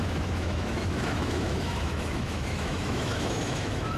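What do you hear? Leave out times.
A train's railcars rolling past.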